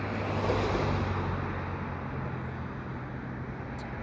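Steady rumble of road traffic, with a low steady hum underneath and a slight swell about a second in.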